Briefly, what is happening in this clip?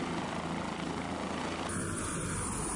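Helicopter running: steady engine and rotor noise.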